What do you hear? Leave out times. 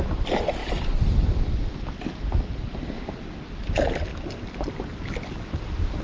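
Water splashing and sloshing at the shoreline while a hooked fish is being landed.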